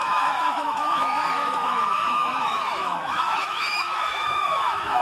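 Crowd of football spectators shouting, whooping and cheering, many excited voices overlapping. Near the end one long steady note is held over the crowd.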